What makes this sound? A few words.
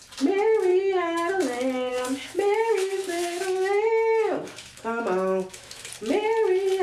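singing voice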